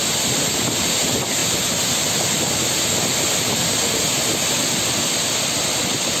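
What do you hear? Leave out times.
Heavy flood discharge pouring through the open spillway gates of Srisailam Dam and crashing into the spray below.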